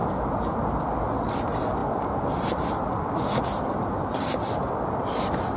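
Knife slicing through a peeled onion on a plastic chopping board: a crisp cut about once a second, some ending in a light tap on the board, over a steady background hiss.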